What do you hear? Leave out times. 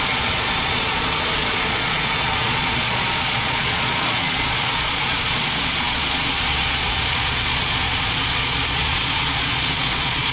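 Large band sawmill running, its blade cutting lengthwise through a big mahogany log: a loud, steady sawing noise over the machine's hum.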